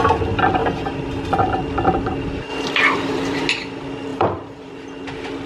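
Roasted chickpeas sliding and pattering off a metal baking tray onto a ceramic plate, with light clicks and scrapes. A few separate clicks follow, then one sharp knock about four seconds in.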